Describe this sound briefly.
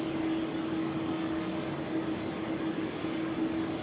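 Airbus A350-941's Rolls-Royce Trent XWB jet engines running as the airliner rolls along the runway after landing. A steady jet rumble and rush with a constant low hum.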